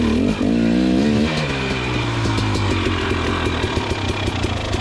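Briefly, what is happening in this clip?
KTM 300 XC's 300 cc two-stroke single-cylinder dirt bike engine running and being revved.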